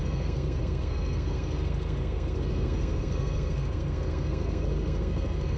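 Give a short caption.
Light helicopter's engine and rotor running steadily in cruise flight, heard from inside the cabin as a loud, constant drone.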